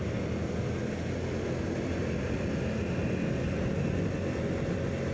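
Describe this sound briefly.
Engine of the vehicle carrying the camera running steadily on the road, with road and wind noise.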